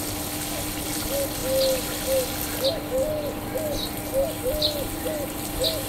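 Birds calling in a garden: a run of short, low cooing notes about twice a second and a faint high chirp about once a second, over the soft hiss of water spraying from a garden hose.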